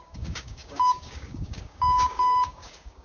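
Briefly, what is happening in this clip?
Round-timer signal beeping.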